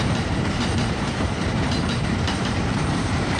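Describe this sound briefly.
An electric commuter train running past on the tracks: a steady rumble, with the wheels clattering over the track in many quick clicks.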